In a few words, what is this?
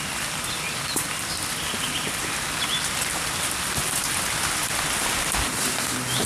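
ambience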